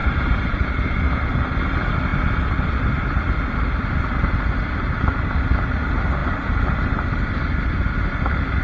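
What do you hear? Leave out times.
Triumph Tiger adventure motorcycle riding along a gravel road: its three-cylinder engine running under steady rumbling wind and road noise.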